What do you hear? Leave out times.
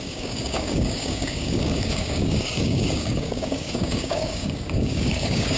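Mountain bike descending a dry, leaf-covered dirt trail at speed.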